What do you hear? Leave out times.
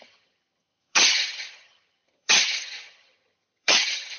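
IWI Galil ACE SBR rifle fired through a Rugged Surge 7.62 suppressor.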